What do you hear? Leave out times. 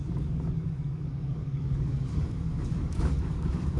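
City bus in motion heard from inside the cabin: a steady low rumble of engine and road noise.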